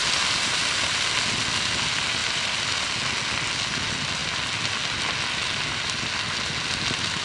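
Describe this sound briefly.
Thick buffalo steak sizzling in hot fat in a cast-iron skillet as it is seared on its edge.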